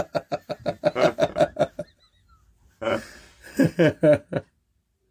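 A man laughing: a long run of quick, evenly spaced "ha" pulses, then a shorter second burst of laughter a little after two and a half seconds in.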